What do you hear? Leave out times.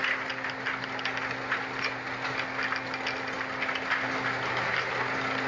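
EBI 07 jar-labelling machine running: a steady motor hum with frequent light clicks and clinks as glass jars move along the conveyor.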